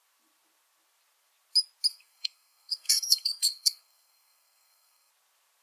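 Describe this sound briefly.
Rodent squeaking: clusters of rapid, very high-pitched squeaks broken by short silent pauses.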